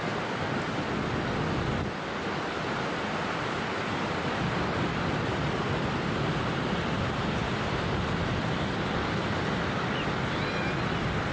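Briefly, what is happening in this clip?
Wind buffeting the microphone over breaking surf on a beach, a steady rushing noise with a heavy low rumble.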